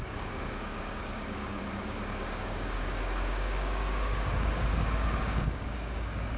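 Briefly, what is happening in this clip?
VW T6 camper van driving down a steep single-track road: steady engine and tyre rumble.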